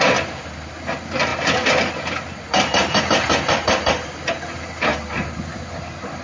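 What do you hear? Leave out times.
Hydraulic rock breaker on a Volvo tracked excavator hammering a boulder.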